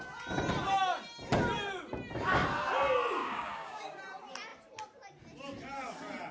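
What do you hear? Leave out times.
Wrestling ring impacts.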